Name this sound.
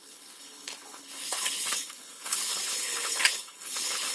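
hand tools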